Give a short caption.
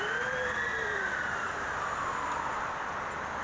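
Electric metro train's traction motor whine gliding up and down in pitch in repeated sweeps as it pulls out of the station.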